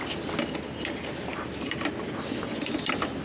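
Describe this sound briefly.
Scattered light clicks and knocks of someone moving and handling things under a truck, over a steady low background noise.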